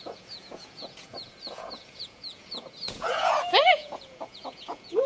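Newly hatched chicks peeping steadily, about four peeps a second. About three seconds in, a broody hen defending them flies at a young goat with a burst of wing-flapping and rising squawks. A long, slightly falling cry follows near the end.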